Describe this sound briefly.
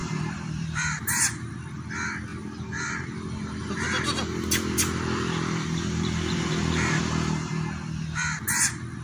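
Small white spitz-type dog giving short, hoarse, cawing barks in quick runs.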